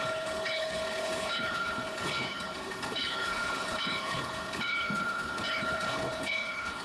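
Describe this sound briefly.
Norfolk & Western 611 steam locomotive close by.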